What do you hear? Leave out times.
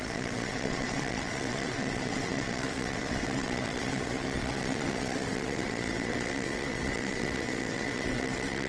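Electric clothes dryer running with a dehumidifier's compressor ducted into it as a homemade heat pump dryer, drum, blower and compressor going together: a steady mechanical hum with a faint high whine.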